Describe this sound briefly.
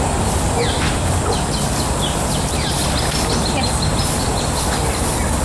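Birds chirping outdoors: short, quick chirps repeated in loose groups, over a steady high hiss and a low rumble.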